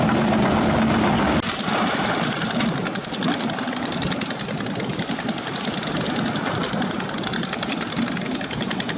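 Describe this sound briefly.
Heavy diesel engines of crawler excavators and a dump truck working in a shallow river.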